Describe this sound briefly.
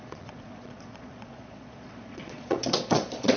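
Cats' paws thumping and skittering on a wooden floor as they run and pounce after a laser dot.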